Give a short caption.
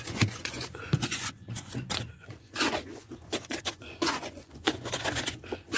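Dense, irregular scraping and clicking, like hard objects rubbing and tapping against a rough surface, with no steady rhythm.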